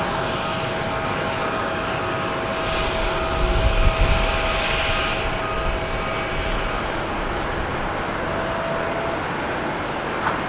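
Japan Airlines Boeing 787-8 jet engines on the landing roll: a steady rush with a thin whine, swelling with a low rumble and a louder hiss about three and a half seconds in, then easing off. In the last couple of seconds a fainter, steadier jet noise from a Skymark Boeing 737-800 on the runway takes over.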